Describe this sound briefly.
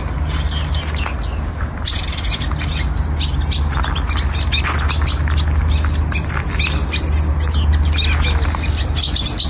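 Small aviary birds, finches and softbills, chirping and calling.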